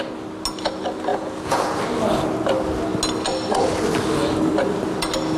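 Irregular metallic clicks and clinks from a hand wrench on the crankshaft pulley bolt of a freshly overhauled engine, as the crankshaft is turned by hand to check that it rotates freely. A faint steady hum runs underneath.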